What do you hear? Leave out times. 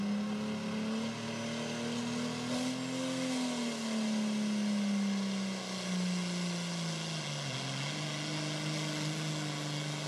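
Classic super stock John Deere pulling tractor's turbocharged diesel engine running at full power under the load of a weight-transfer sled, its pitch climbing, sagging and climbing again as it loads down.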